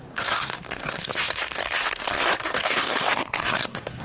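Foil wrapper of a 2011 Bowman jumbo baseball card pack being torn open and crumpled: a dense, loud rustle that starts about half a second in and lasts about three seconds.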